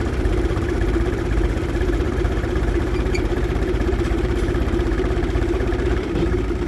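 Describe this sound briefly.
Swaraj 735 FE tractor's diesel engine running steadily under heavy load, straining to pull a loaded trolley out of deep sand.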